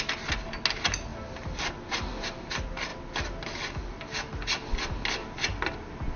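Knurled steel lockring being unscrewed from the adjustable cup of a bicycle's threaded bottom bracket, the metal threads rasping with a string of short scraping clicks.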